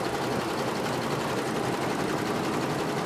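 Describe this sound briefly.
Jintel multi-head computerised embroidery machine running, its needles stitching a pattern with a steady, rapid mechanical clatter and a faint hum.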